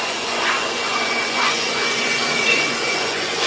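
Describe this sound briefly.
Handheld electric air blower running at high speed, drying a washed motorcycle: a steady rush of air with a constant high whine from its motor.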